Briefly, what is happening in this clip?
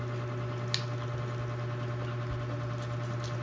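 A steady low hum runs throughout, with a few soft clicks and smacks from chewing and eating by hand scattered over it.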